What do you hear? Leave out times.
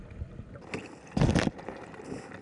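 Muffled underwater sound inside a crab trap on the seabed: water moving.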